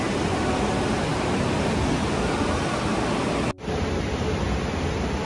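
Steady rush of moving water in an indoor water park's lazy river, with the continuous noise of the big hall. The sound cuts out for an instant almost four seconds in, then the same rush carries on.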